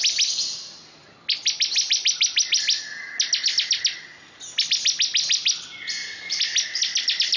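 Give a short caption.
Caged ciblek kristal (bar-winged prinia) singing vigorously.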